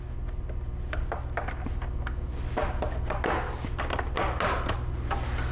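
Plastic bottom cover of an ASUS TUF FX706 laptop being pried loose with a plastic spudger: a run of sharp clicks and snaps as the cover's clips release along the seam, busiest in the middle of the stretch. A steady low hum sits underneath.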